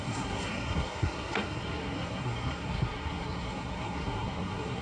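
Steady low background rumble outdoors, with one sharp click about one and a half seconds in.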